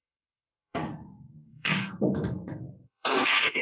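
Pool break shot. The cue ball cracks into the rack about a second in, and the balls knock against each other and the cushions over the next couple of seconds, with a louder clattering burst near the end. It is a dry break: no ball is pocketed.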